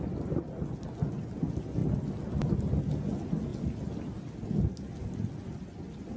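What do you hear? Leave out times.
Thunderstorm: long rolling thunder over steady rain.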